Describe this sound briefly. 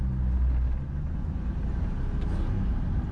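A 1953 Chevrolet panel truck's inline six-cylinder engine running at low speed, heard from inside the cab.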